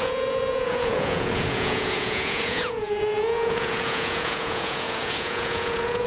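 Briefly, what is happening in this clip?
Brushless motors and 6x4.5-inch props of a mini FPV quadcopter, heard from its onboard camera: a loud whine whose pitch rises and falls with the throttle.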